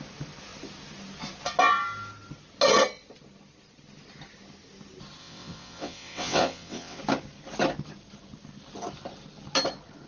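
Steel spoon clanking and scraping against an aluminium kadai while stirring cooked-down onion and tomato. There are two loud metal clanks about one and a half and two and a half seconds in, the first one ringing, then a run of lighter knocks and scrapes.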